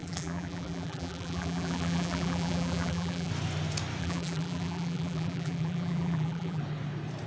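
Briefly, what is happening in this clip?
Scissors snipping off the excess ends of coconut palm leaf: scattered short clicks and snips.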